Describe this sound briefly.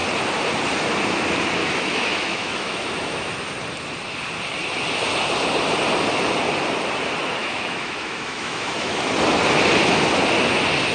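Ocean surf.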